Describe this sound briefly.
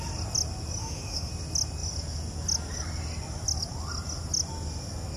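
Outdoor insect chorus.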